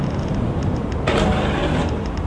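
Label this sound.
inline skates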